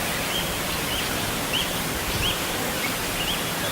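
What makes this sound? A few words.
insect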